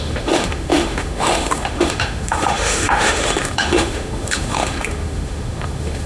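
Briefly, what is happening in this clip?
Close-miked eating of instant noodles: wet chewing and noodle slurping with many irregular mouth clicks and smacks.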